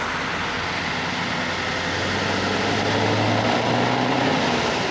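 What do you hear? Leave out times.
Scania 164L 480's V8 diesel engine pulling as the truck drives past.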